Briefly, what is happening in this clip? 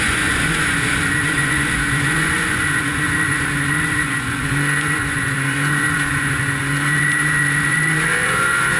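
Ski-Doo 800 snowmobile's two-stroke engine running under way on a trail, its pitch rising and falling with the throttle.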